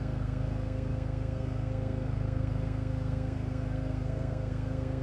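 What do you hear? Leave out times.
Small gasoline engine of a Split-fire 2265 log splitter running steadily at a constant speed.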